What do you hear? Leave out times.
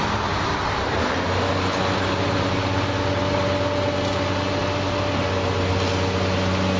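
Heavy diesel equipment running steadily.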